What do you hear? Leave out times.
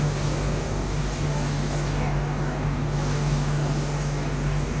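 Steady low mechanical hum with an even hiss over it, unchanging throughout, like a ventilation fan or air-handling unit.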